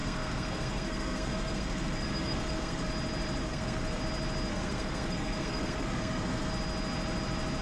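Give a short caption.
Helicopter in flight heard from inside its cabin: a loud, steady rush of rotor and engine noise with a constant high whine running through it.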